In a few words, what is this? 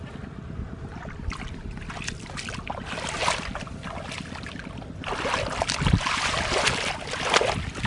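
water splashing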